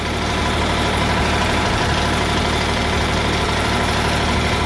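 Portable band sawmill's diesel engine running steadily at idle between cuts, an even low drone with no cut under way.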